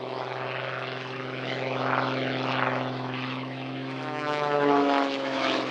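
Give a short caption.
Pitts S-1-11B aerobatic biplane's six-cylinder Lycoming engine and propeller running hard through aerobatic manoeuvres, its note rising and falling in pitch.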